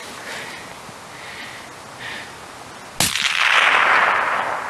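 A single bolt-action rifle shot about three seconds in: a sharp crack followed by an echo rolling away across the terrain, fading over about a second and a half.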